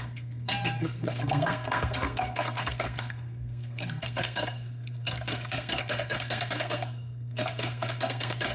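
Raw eggs being beaten by hand in a ceramic dish: the utensil clicks and scrapes rapidly against the dish in three bouts, pausing briefly about three seconds in and again about six and a half seconds in.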